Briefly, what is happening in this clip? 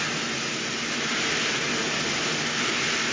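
Mikron VCE800ProX milling machine cutting a copper bar with a small end mill: steady, loud spindle and cutting noise with a low steady hum under it.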